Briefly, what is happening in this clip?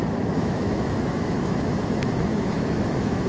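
River in high water pouring over a weir: a steady, low rush of water.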